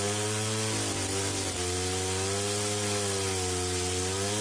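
Old two-stroke petrol chainsaw running under load as its chain cuts through a tree trunk. The engine pitch sags briefly about a second in and again near the end, picking back up as the saw bites and frees in the wood.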